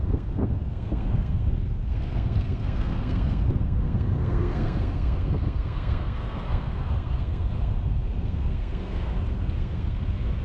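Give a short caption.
Steady wind rumble on a moving microphone mixed with the noise of city road traffic.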